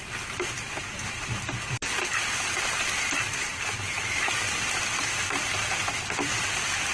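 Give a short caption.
Magpie pecking at a wire-mesh peanut feeder: many short, sharp, irregular clicks and taps of beak on metal mesh over a steady hiss.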